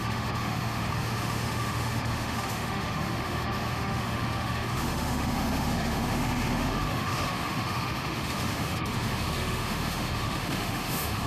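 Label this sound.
diesel engine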